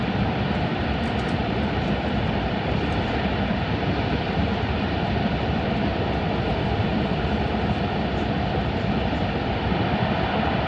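Steady rushing noise of an E5 series Shinkansen running at speed through a tunnel, heard from inside the passenger car.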